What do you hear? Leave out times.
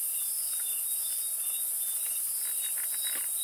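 Night chorus of crickets.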